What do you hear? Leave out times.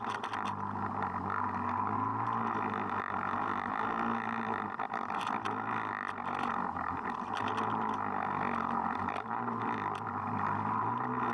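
Underwater sound heard through a camera housing: a steady rushing hiss of water, with a low, wavering drone of a boat engine carried through the water and scattered small clicks.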